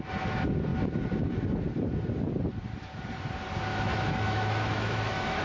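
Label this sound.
engine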